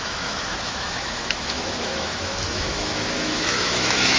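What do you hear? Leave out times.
Road traffic: a car's engine and tyres go by close at hand.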